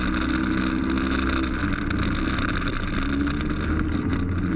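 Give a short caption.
Onboard sound of a 125cc TaG kart's two-stroke engine.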